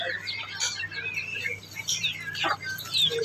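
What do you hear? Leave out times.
Domestic chicks peeping, a continuous stream of short high chirps from many birds at once, with occasional clucks from the adult chickens.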